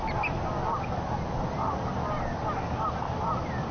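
Waterfowl on the lake calling: a run of short honking calls repeating every half second or so over steady low background noise.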